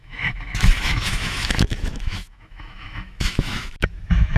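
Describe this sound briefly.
Skis slicing through deep powder snow in surges of hiss.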